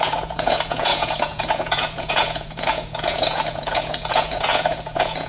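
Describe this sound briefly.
T15 screwdriver backing screws out of a plastic monitor housing: a run of small quick clicks and scrapes of the tool turning and handling the plastic.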